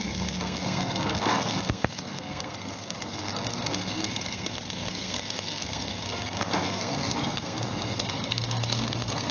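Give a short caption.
Stick (arc) welding on steel: the electrode's arc crackles and hisses steadily over a low machine hum.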